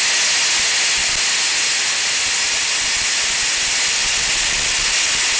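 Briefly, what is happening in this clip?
Electric motor of a Bosch Rotak 32 lawnmower whining as it spins its welded metal pulley.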